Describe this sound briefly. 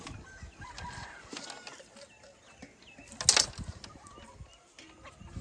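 Chickens clucking faintly.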